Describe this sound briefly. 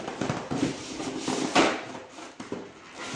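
Cardboard box and white foam packaging being handled and pulled apart as a hoverboard is unpacked.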